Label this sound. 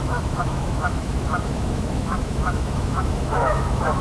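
duck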